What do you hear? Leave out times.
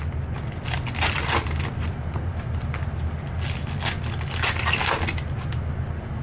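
Foil trading-card pack wrappers being torn open and crinkled in three short bursts, over a steady low hum.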